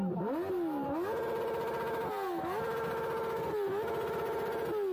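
Kawasaki ZX-10R inline-four sport-bike engine revved while standing. A few quick throttle blips come first, then it is held at high revs for about three and a half seconds with two short dips, and falls back near the end.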